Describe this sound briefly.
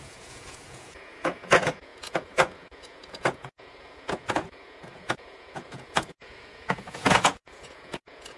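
Items being restocked into a fridge: an irregular run of sharp taps, clicks and clatters as clear plastic organizer bins, plastic water bottles, cans and juice boxes are set down and slid into place, over a low steady hiss.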